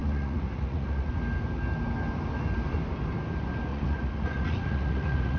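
Freight train passing: the trailing GE ET44AC diesel locomotives rumble by, giving way to the rumble of loaded covered hopper cars on the rails. A steady high tone from the grade-crossing signal sounds over it.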